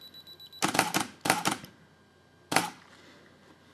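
Canon EOS 5D Mark II firing a three-shot auto exposure bracket: a thin high self-timer beep stops about a second in, then clusters of mirror and shutter clacks follow over the next two seconds, the last one coming after a longer gap for the slowest exposure.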